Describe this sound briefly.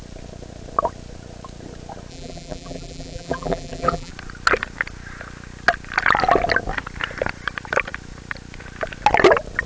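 Water sloshing and gurgling right at the microphone, with irregular splashes and low rumbling as the phone is held at the water's surface.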